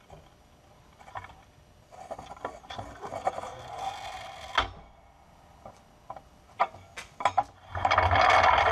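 OTC 3½-ton two-speed hydraulic floor jack being let down, with a hiss as the saddle sinks and a clunk about four and a half seconds in as it bottoms out, leaving the car on jack stands. A few clicks follow, then the jack rolls across the concrete floor with a rumbling noise for about two seconds near the end.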